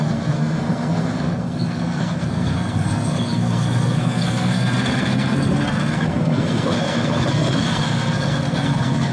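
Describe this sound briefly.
Diesel engine of heavy earthmoving machinery running steadily, its pitch shifting as it works.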